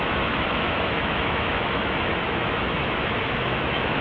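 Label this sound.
jet engine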